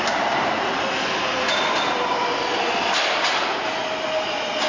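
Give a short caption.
New York City Subway R142A train approaching through the tunnel into a station, rumbling and growing slowly louder, with wheels clacking irregularly over the rail joints.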